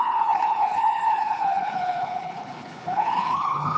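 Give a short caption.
Fire engine siren wailing, its pitch sliding slowly down.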